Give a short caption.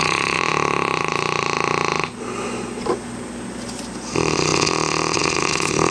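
Sleeping mastiff snoring loudly.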